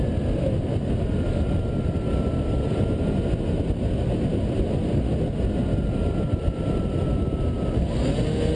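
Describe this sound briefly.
Onboard sound of a Hobbyking Bixler RC plane in flight: its electric motor and propeller whine over a steady rush of wind on the camera. The motor's pitch steps up and down a few times as the throttle changes.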